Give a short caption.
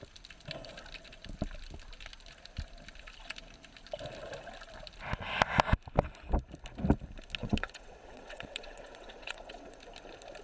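Underwater sound as picked up by a submerged camera.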